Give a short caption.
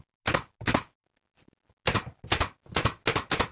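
Pneumatic brad nailer firing nails into a pine frame: two sharp shots.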